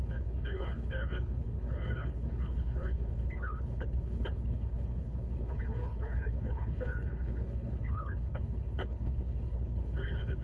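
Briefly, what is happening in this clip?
Cat D11T dozer's diesel engine idling, a steady low drone heard from inside the cab.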